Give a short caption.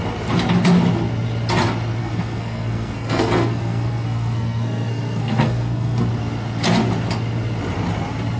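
Kobelco SK60-3 mini excavator's diesel engine running at a steady hum while the boom, arm and swing are worked, with sharp knocks from the machine scattered throughout.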